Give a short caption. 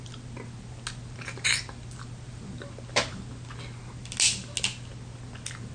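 Snow crab leg shells cracking and being picked apart by hand, mixed with close-up chewing and lip smacks: about ten short, sharp cracks and clicks at irregular intervals.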